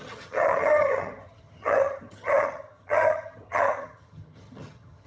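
A puppy barking: five high-pitched barks, the first drawn out longer, then four short ones in quick, even succession.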